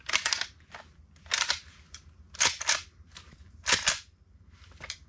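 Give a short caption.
A lever-action rifle being handled in a small tent.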